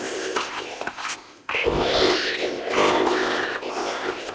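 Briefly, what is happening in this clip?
Wet render being worked across a wall with a hand float, a run of long scraping strokes broken by brief pauses.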